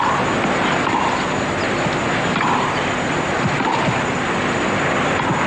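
Tennis rally on grass: rackets strike the ball about every second and a half, five sharp hits over a steady background hiss.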